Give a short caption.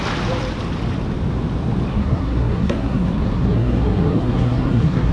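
Wind buffeting the microphone over a steady rumble, with pool water splashing and lapping.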